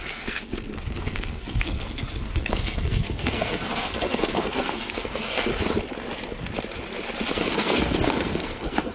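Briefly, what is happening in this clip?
Mountain bike rolling fast down a rough trail: a continuous rush of tyre and wind noise, with frequent clatters and knocks as the bike runs over stones and roots.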